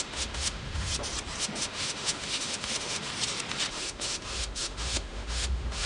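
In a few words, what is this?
paintbrush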